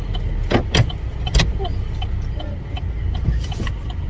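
Road noise inside a moving car's cabin at highway speed: a steady low rumble with a faint regular ticking about three to four times a second. A few sharp knocks come at about a second in and again shortly after.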